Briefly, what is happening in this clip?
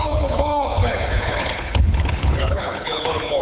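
Basketball practice on a gym court: basketballs bouncing and sneakers squeaking in short rising-and-falling squeals, with a couple of sharp knocks.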